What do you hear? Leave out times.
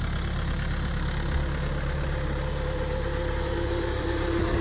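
Tractor diesel engine running steadily at a constant speed, driving a PTO irrigation pump.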